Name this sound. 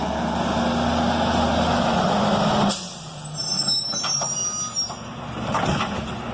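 garbage truck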